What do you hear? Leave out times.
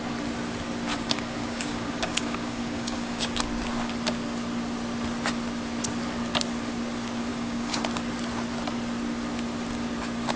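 Steady low mechanical hum, like a ventilation fan, with a few sharp clicks and knocks scattered through as a hot hard-candy mass is thrown over a steel candy hook and pulled by hand.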